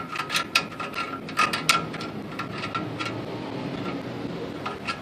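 Toothed star-wheel adjuster of a 2002 GMC Sierra's drum-in-hat parking brake being turned, clicking tooth by tooth in quick irregular runs, then only a couple of single clicks near the end. It is being backed out to spread and tighten the parking brake shoes.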